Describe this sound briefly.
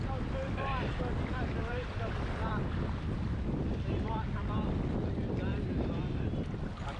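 Wind buffeting the microphone over the wash of surf and choppy sea.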